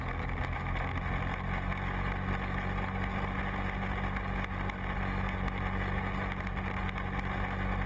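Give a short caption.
Quad bike engine running under way, its pitch shifting up and down in steps several times as the speed changes.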